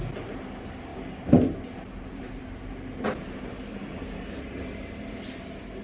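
Bedding handled while making a bed: a sharp thump about a second in and a softer one a couple of seconds later, as the pillow and bed are handled, over a steady low hum.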